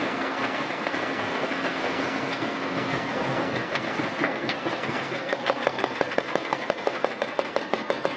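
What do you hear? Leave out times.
Excavators breaking up concrete demolition debris: diesel engines and hydraulics running under load, with crunching and grinding of broken concrete.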